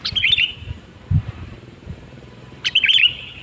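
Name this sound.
bulbul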